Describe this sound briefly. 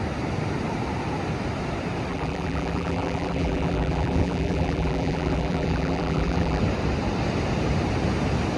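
Ocean surf breaking and washing up the beach in a steady rush, swelling louder several times as waves come in.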